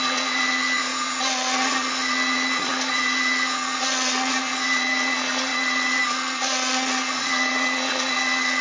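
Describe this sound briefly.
Proxxon engraver, used as the spindle of a CNC3018-based PCB drilling machine, running at high speed with a steady whine.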